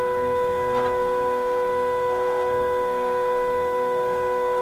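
IntelliQuilter Y-axis drive motor spinning its drive wheel in roller-cleaning mode: a steady electric whine made of several fixed pitches, with a faint tick repeating about every three-quarters of a second.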